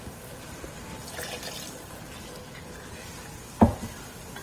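Wooden spoon stirring wet rice, chicken and sausage in an enamelled Dutch oven, with a steady wet sloshing of the freshly added water, which is deglazing the bottom of the pot. A single sharp knock sounds about four seconds in.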